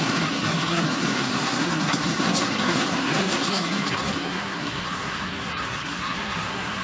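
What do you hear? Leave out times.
Diesel engine of a Caterpillar crawler bulldozer running steadily while spreading drainage gravel.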